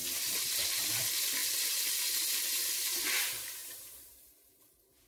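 Hot oil in a pot sizzling loudly as blended chili paste is poured in. The sizzle fades away over the last two seconds.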